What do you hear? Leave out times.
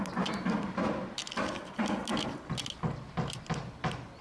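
Ratchet wrench clicking in quick runs as the water pump housing bolts on an outboard lower unit are tightened.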